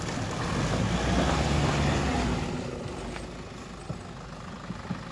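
Nissan Patrol 4x4's engine under throttle as it crawls forward through mud, swelling about half a second in and easing off after about two and a half seconds. A few faint clicks come later.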